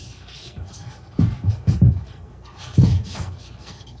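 A paper strip rustling and rubbing as it is wrapped and adjusted around a foam head form, in short bursts of handling about one and a half seconds in, at two seconds and at three seconds.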